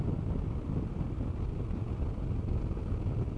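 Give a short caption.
Honda NC 750X motorcycle under way: a steady low rumble of its parallel-twin engine blended with wind and road noise on the bike's camera microphone.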